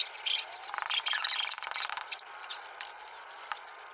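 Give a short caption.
Hand work on a wooden gate frame.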